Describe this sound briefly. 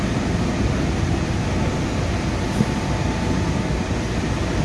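Commuter train running along the track, heard from inside a passenger coach: a steady rumble of wheels on rail.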